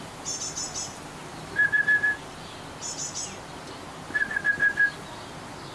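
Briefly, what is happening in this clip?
Great tit singing.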